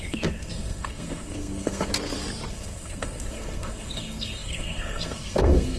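A car door is unlatched with a sharp click and swung open, followed by a few light knocks as someone climbs out. About five and a half seconds in, the door shuts with a heavy thump. Birds chirp in the background.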